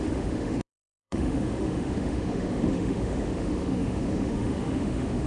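Steady cabin noise of a jet airliner in flight: the underwing turbofan engines and the airflow, heard from inside the cabin. The sound cuts out completely for about half a second about a second in.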